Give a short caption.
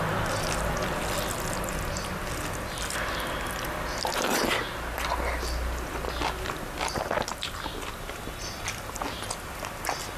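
A person eating rice and curry by hand, close to the microphone.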